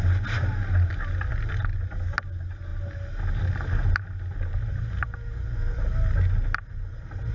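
Off-road trial vehicle's engine running under load, heard from inside the cabin as a deep, steady rumble. A few sharp knocks and bangs cut in as the vehicle lurches over rough ground.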